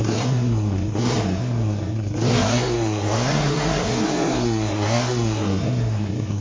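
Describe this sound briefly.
Honda CRF50 pit bike with a BBR 106cc big-bore single-cylinder four-stroke engine, breathing through a BBR D-Section exhaust with its quiet core insert removed. It idles steadily.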